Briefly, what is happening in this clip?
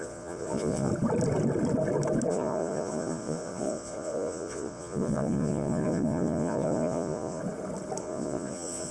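Scuba diver's regulator breathing heard underwater.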